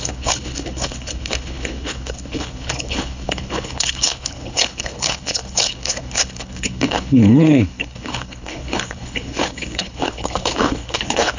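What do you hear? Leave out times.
Close-up chewing and crunching of rice noodles in green curry and raw fresh herbs and vegetables, with many short wet mouth clicks.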